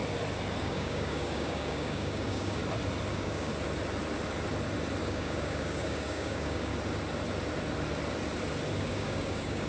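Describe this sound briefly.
Steady running noise of factory machinery: a constant low drone under an even mechanical hiss.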